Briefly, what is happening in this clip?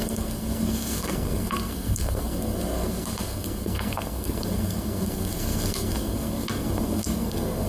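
Soft close-up eating sounds: scattered small wet mouth clicks and smacks while eating melted ice cream off a plastic spoon, with the spoon now and then scraping a glass plate. A faint steady low hum lies underneath.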